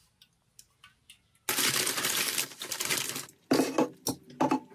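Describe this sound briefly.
Paper rustling and crinkling as a takeaway paper bag and food cartons are unpacked, with light knocks and clicks of items set on a desk.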